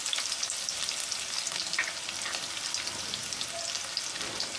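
Garlic cloves and cumin seeds frying in mustard oil in a kadhai over low heat: a steady sizzle scattered with small crackles and pops, several a second.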